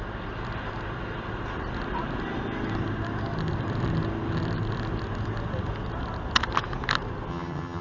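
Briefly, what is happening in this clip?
Road noise inside a moving car, picked up by a dashcam: tyre and road rumble under a low steady engine drone.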